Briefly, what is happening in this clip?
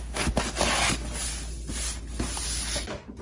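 Plastic containers and bagged food being handled and taken out of a kitchen cabinet.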